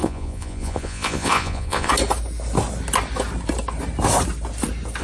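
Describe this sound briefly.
Small metal D-rings and clips on a canvas hood clicking and rattling as they are handled and clipped up by hand, with irregular sharp clicks, over a low steady hum.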